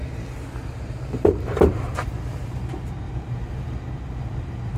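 Handling noise from prismatic battery cells: two short knocks about one and a half seconds in, and a couple of fainter ticks after, over a steady low hum.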